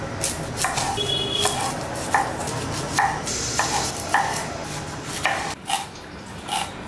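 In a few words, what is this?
cleaver chopping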